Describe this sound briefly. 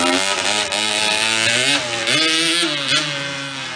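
Several small dirt bike engines revving up and easing off, their pitches rising and falling and overlapping one another.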